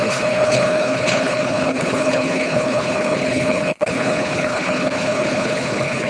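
Steady rush and hum of a building's ventilation system running, with one steady mid-pitched tone through it. A few faint ticks in the first two seconds.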